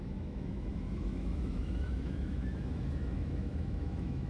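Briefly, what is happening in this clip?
Jet airliner's turbofan engines at takeoff thrust, heard from inside the cabin during liftoff and initial climb: a steady, loud low drone.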